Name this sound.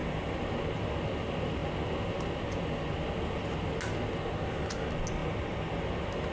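fan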